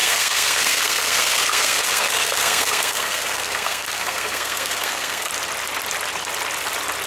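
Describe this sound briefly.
Curry leaves, garlic and mustard seeds sizzling and crackling in hot sesame oil in a metal kadai as a tempering.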